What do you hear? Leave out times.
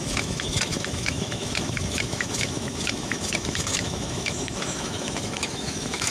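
Twenty-year-old MSR WhisperLite stove's fuel-bottle pump being worked by hand.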